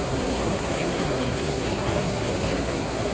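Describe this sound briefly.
Steady, even background hubbub of a crowded exhibition hall, with many voices blurred into a constant wash and no single voice standing out.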